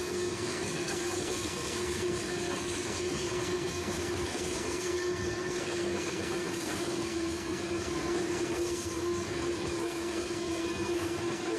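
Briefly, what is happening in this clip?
Freight train of tank cars rolling steadily past at close range: wheels rumbling and clicking over the rail joints, with a steady singing tone held over the noise.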